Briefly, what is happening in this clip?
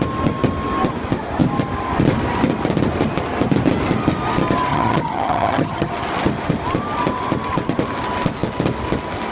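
Fireworks finale: a dense, continuous barrage of bangs and crackles.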